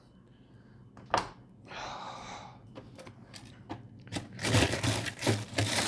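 Frozen food bags and freezer shelves being handled, with scattered clicks and knocks, then a dense clatter and rustling of plastic that grows louder near the end.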